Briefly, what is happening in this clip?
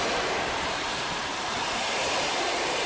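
Škoda-built ChS7 DC electric passenger locomotive approaching and passing close by with a long passenger train.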